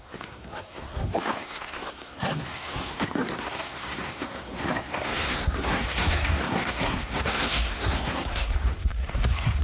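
Footsteps through tall grass and bracken ferns, with the stems brushing and rustling against legs at each irregular step.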